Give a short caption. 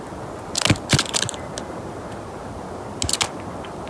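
A South Island robin pecking at a metal badge on a backpack.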